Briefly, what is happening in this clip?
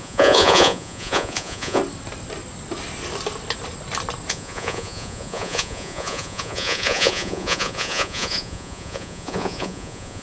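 Steady high buzz of insects in the background, with clay pots knocking and clinking as they are handled.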